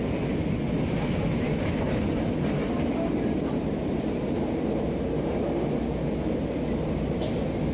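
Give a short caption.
CTA Red Line rapid-transit train running, heard from inside the car: a loud, steady rumble of wheels on the rails with some clickety-clack.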